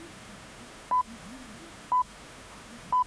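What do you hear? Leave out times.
The BBC Greenwich Time Signal, 'the pips'.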